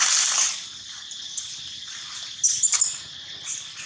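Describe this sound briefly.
A steady high-pitched chorus of insects.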